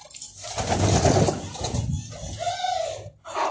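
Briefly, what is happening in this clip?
Racing pigeons cooing: low, warbling coos.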